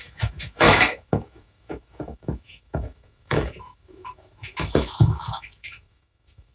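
Irregular clicks, taps and rustles of hands handling small plastic items and packaging. The loudest rustle comes about half a second in, with another cluster about four and a half seconds in.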